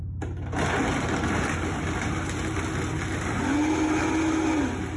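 Countertop blender switched on about half a second in, running at full power as it blends ice with orange juice and yogurt into a slushy. A humming tone comes up in the motor's sound over the last couple of seconds, and it stops near the end.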